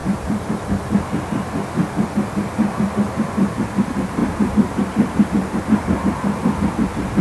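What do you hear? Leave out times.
Distant steam locomotive working toward the listener, its exhaust beats coming in a steady, even rhythm and growing slowly louder as it approaches.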